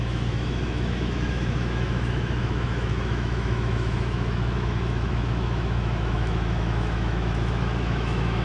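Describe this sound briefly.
Diesel engine of a Thaco Forland truck loaded with acacia logs running steadily under load as the truck climbs a dirt track in low gear, a constant deep engine drone.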